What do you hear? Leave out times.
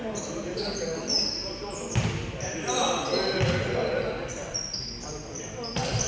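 Live basketball game sounds in a sports hall: the ball bouncing on the hardwood court amid many short knocks and squeaks, with players and bench calling out.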